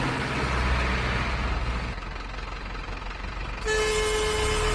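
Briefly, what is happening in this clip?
Truck engine sound running and swelling in repeated stretches.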